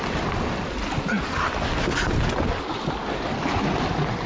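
Sea waves washing and splashing against the rocks, with wind buffeting the microphone.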